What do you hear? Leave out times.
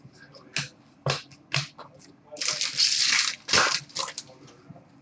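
Cardboard trading cards being handled and flipped through in the hands: a string of short sharp snaps and flicks.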